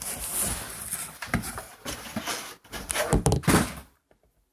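Handling noise from a cardboard box and the phone filming it: knocks, rustles and bumps, with a cluster of loud heavy thumps about three seconds in, then the sound cuts off about a second before the end.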